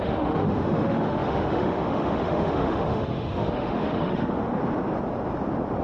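Steady rush of wind buffeting an action camera's microphone in paraglider flight, at an airspeed around 30 km/h.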